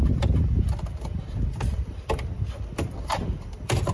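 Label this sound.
door trim panel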